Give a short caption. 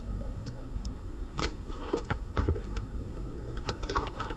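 Scattered light clicks and brief rustles of handling a power adapter's cable and a plastic set-top box.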